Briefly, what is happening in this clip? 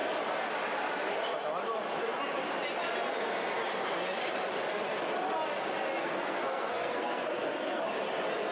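A crowd of many voices talking and calling out at once, a steady babble echoing in a large indoor hall.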